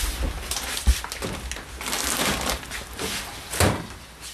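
Kitchen handling sounds from preparing a sauce: rustling with scattered light clicks and knocks, and a sharper knock about a second in and another near four seconds.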